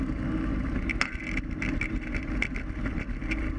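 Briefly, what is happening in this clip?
Riding noise of an electric scooter heard from a camera mounted low on it: a loud steady rumble of tyres on asphalt and wind, with a steady low hum.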